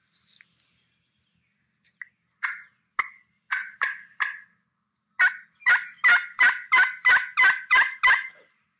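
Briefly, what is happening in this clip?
Turkey call sounding hen yelps: a few scattered notes.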